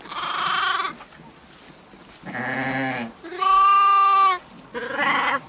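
Sheep bleating four times, about a second apart; the third bleat is the loudest and held at a steady pitch, the second lower-pitched.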